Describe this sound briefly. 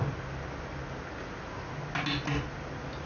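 Metal LED-ring push buttons on a stainless-steel panel clicking as they are pressed, three presses, each giving two quick clicks, as the memorised light sequence is keyed in.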